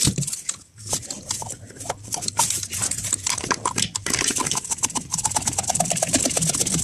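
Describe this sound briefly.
Hand ratchet on a long socket extension clicking in quick runs as the bolts of the plastic thermostat housing on a 1.9 TDI engine are driven in, with occasional louder clicks and knocks of the tool.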